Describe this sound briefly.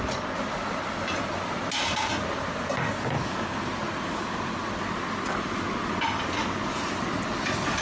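Clinks and knocks of a spoon and an aluminium pizza pan against a steel counter as pizza sauce is spread over a dough base. They come in a few scattered clusters over a steady background hum.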